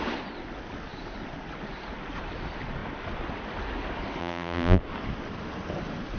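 Steady rush of river water with wind buffeting the microphone, and a sudden thump about five seconds in.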